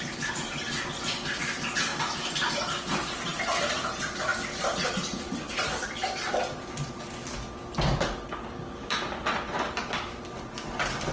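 Water poured from a plastic jug into a blender jar, a fluctuating splashing stream for about eight seconds. Then a sharp knock, the loudest sound here, and a few lighter clicks.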